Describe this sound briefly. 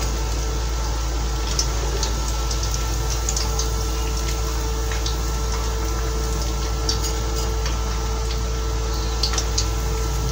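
Hot oil sizzling quietly in a wok as coated bread slices shallow-fry.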